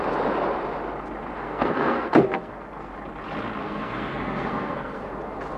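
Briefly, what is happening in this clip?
A 4x4 vehicle driving over sand at night, its engine running with a steady noisy rush that swells as it comes close.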